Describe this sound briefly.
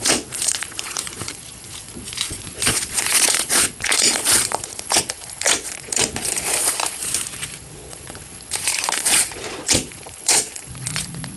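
Hands kneading and stretching a large mass of mint-green slime with small beads mixed in, giving irregular sharp sticky pops and crackles as it is pressed and pulled apart. The pops come in bunches with quieter squishing between them.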